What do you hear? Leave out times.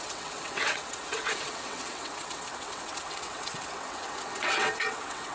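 Food sizzling steadily in a cast iron pan on a wood stove, with a metal spatula clinking against the pan and plates as it is served out: two single clinks.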